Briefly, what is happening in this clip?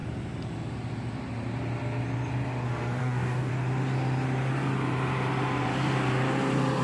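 Uphill road traffic: a loaded dump truck's diesel engine labouring on the climb as motorcycles pass, with a steady low engine drone.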